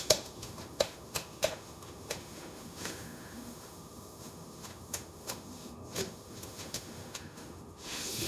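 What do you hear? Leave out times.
A sponge scrubbing a stainless steel sink through scouring powder and dish soap suds, with scattered light knocks against the metal.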